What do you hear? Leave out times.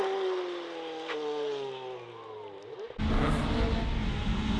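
Highly tuned race engines in modified Mk1 Ford Escort race cars revving hard past the camera, climbing in pitch and dropping back at each quick gear change. Three separate passes follow one another, cutting in abruptly. One car fades away with a falling pitch before the last begins.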